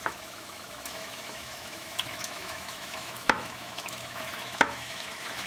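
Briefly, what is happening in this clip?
Beef tripe cooking in a simmering tomato sauce in a pot, the sauce sizzling steadily while a wooden spoon stirs it, with irregular knocks of the spoon against the pot.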